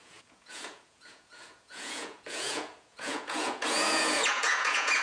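Cordless drill-driver driving a screw through a steel barn-door hanger strap into rough-sawn wood. After a few light handling knocks, the drill runs from about two and a half seconds in, its motor whine rising in pitch.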